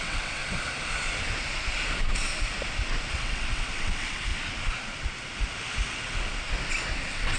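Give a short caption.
Rough sea surf washing and breaking over rocks, with wind noise on the microphone.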